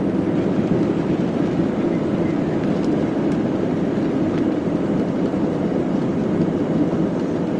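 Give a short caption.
Airbus A319's jet engines spooling up to takeoff power, heard inside the passenger cabin.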